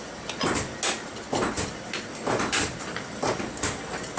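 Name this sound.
hammer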